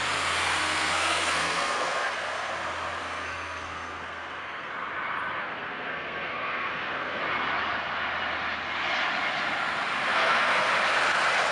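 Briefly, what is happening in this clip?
Airbus A320-200 jet engines on landing approach: a steady rushing noise with a thin whine on top. It grows louder as the airliner passes close, and the whine slides slightly down in pitch as it goes by.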